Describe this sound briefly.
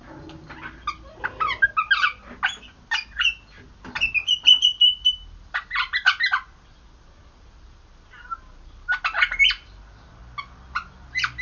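Crimson rosella calling in two bouts of short, sharp chirps and squawks.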